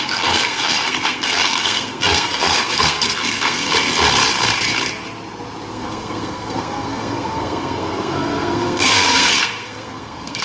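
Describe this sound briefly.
A rotary drum mulcher head on a Cat excavator grinding into standing tree trunks over the excavator's diesel engine. The grinding comes in rough, crackling stretches.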